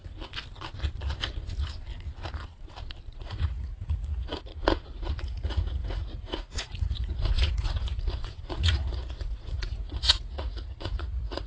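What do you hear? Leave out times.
A person chewing food close to the microphone: a steady run of wet mouth clicks and small crunches.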